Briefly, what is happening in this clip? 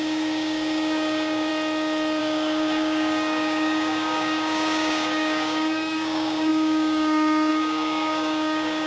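Router spinning in a Festool CMS router table, a steady high whine, while a cherry workpiece taped to an MDF template is fed past a bearing-guided trim bit. The cut adds a rougher shaving sound that rises and dips as the wood is trimmed flush to the template.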